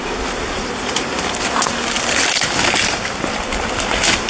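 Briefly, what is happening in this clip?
A swarm of honey bees buzzing steadily around and on a swarm box. Sharp rustles and clicks from handling break through it.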